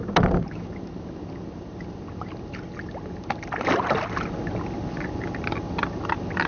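Two loud knocks just after the start, then splashing as a hooked fish is hauled up out of the water on a longline about three and a half seconds in, followed by scattered light knocks and taps.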